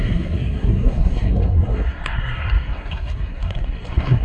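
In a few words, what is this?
wind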